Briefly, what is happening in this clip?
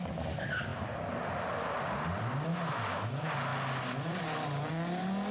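Audi quattro rally car's turbocharged five-cylinder engine revving hard past the camera several times, its pitch climbing and dropping as it goes up and down the gears, with tyre squeal on the tarmac.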